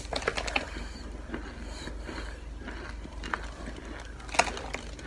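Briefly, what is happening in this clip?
Biting and chewing a hard brick of cornstarch.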